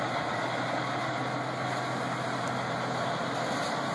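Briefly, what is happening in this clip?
Diesel semi truck engines idling steadily, a continuous low running sound.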